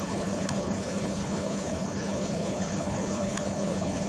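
A steady low mechanical hum with a constant pitch, with a few faint clicks.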